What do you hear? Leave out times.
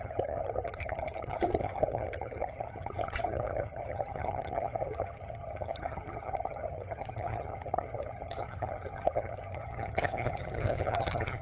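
Water heard through a camera under the lake surface.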